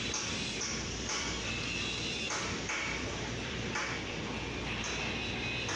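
Repeated light metal-on-steel strikes, each a sharp ringing ping. They come about twice a second at first, then more sparsely, over steady fan noise.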